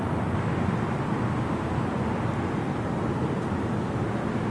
Energy Park - Energy Park 2022-03-16 1536CDT
Recording next to railroad tracks in the Energy Park area of St Paul. Unfortunately no trains passed when making this recording.
Recorded using Zoom H5
Minnesota, United States, 16 March 2022